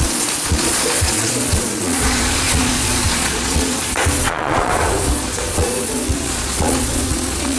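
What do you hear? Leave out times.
Halved zucchini, tomato and onion sizzling steadily in a hot oiled pan, with light clicks of metal tongs as the pieces are turned.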